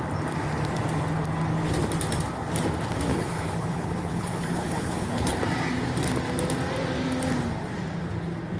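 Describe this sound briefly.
Inside a trolleybus as it pulls away from a stop and drives on: steady rumble of the running vehicle with faint humming tones from its electric drive.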